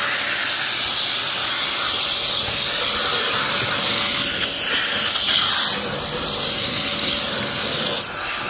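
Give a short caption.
Electrolux canister vacuum running with air rushing steadily through the hose and crevice tool, over a faint steady whine.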